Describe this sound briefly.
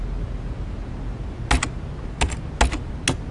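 Computer keyboard keystrokes.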